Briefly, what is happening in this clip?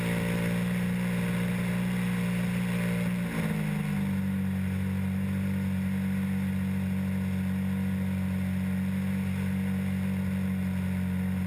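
RC airplane's motor and propeller running steadily, heard close up through the plane's onboard camera, with a hiss of air rushing past.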